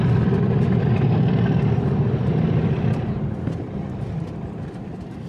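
Diesel engines of two Class 37 locomotives, English Electric V12s, running under load and fading away into the distance as the train leaves, the rumble dying down from about halfway through.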